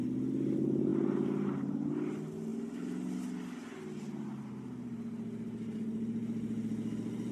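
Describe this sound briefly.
Supercharged 5.4-litre V8 of a 2000 Ford SVT Lightning pickup revving up and easing off again and again as its rear wheels spin through donuts in snow.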